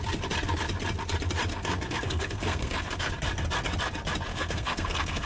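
Rapid rasping strokes of lemon rind being grated on a metal box grater, with metal clinking from eggs being whisked in a steel pot.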